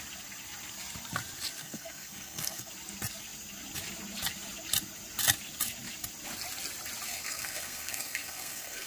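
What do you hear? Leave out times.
Water trickling and splashing, with scattered light clicks and a few louder knocks.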